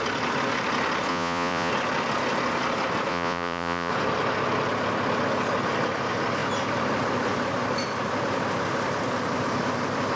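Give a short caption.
Peterbilt semi-truck's diesel engine idling steadily.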